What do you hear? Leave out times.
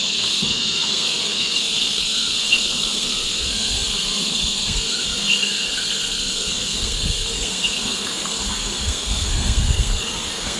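Steady, high-pitched insect hum from honeybees buzzing around an opened hive.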